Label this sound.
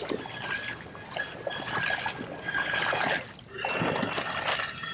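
boat wake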